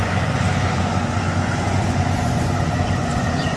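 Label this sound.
diesel engine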